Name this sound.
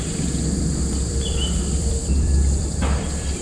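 fish splash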